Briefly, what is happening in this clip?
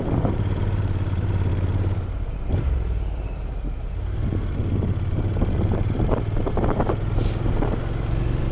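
Motorcycle engine running at road speed, with wind rushing over the microphone.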